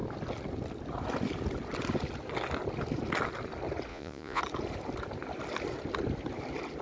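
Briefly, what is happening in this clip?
Wind buffeting the microphone over water moving around a wading angler.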